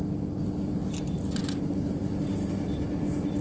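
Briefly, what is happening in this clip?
Steady low hum of the ship's engines, with several sharp camera-shutter clicks at irregular intervals.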